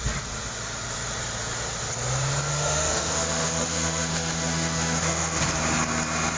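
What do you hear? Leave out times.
Suzuki Samurai's engine running while the vehicle pushes a front-mounted snow plow.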